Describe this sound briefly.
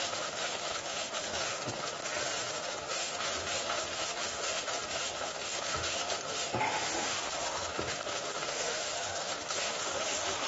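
Wooden spoon stirring and scraping thick, reducing milk in a steel pot as it bubbles on high heat: a steady soft crackle of small pops and scrapes.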